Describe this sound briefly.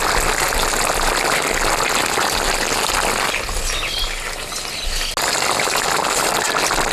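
Fish curry boiling in a wok, a steady bubbling hiss with a few sharp clicks of a ladle against the pan.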